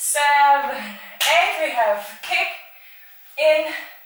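A woman's voice making drawn-out, pitched call-outs with gliding pitch, with a sharp smack, like a clap, about one and a half seconds in.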